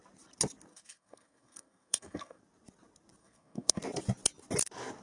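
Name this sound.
crimping tool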